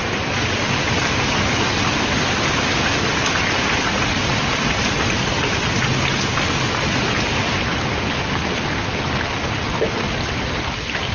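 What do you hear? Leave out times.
Rain falling onto a shallow pool of standing water: an even hiss with a few louder single drop splashes scattered through it.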